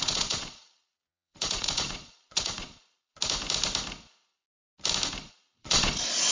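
Typewriter keys clacking in six quick bursts with pauses between them. About two-thirds of the way through comes a louder strike and a longer rattle of about a second, like the carriage being returned, ending in one last clack with a faint ring.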